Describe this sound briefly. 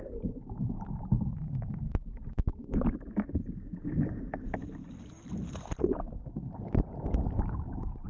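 Water sloshing, gurgling and splashing around a kayak as it tips over onto its side and goes under, the water washing over the deck right by the microphone.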